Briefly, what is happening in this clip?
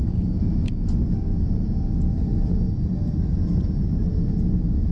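Airbus A330 cabin noise while moving along the ground.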